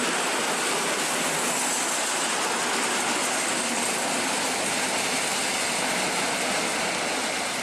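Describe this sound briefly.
Koleje Śląskie EN57KM electric multiple unit running past along the platform.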